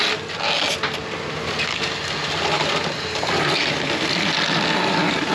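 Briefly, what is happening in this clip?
Diesel engine of a heavy land-clearing machine running steadily under load.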